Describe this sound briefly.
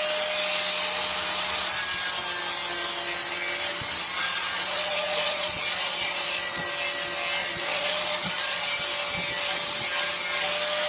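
Electric angle grinder running steadily against wood: a held motor whine over a dense grinding hiss as the disc shapes the carving.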